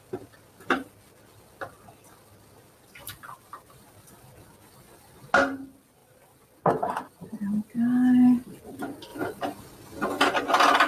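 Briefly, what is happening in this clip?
Glass canning jars and metal jar-lifter tongs clinking and knocking as hot pint jars are lifted out of a pressure canner and set down.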